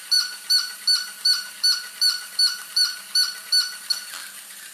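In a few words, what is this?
squeak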